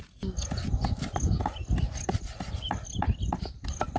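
Wooden pestle pounding a herb paste in a wooden mortar: a run of dull wooden knocks, about two to three a second.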